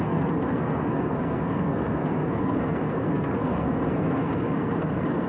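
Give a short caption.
Airbus A320 cabin noise in flight, heard inside the cabin over the wing: a steady rumble of the jet engines and airflow, with a faint steady whine above it.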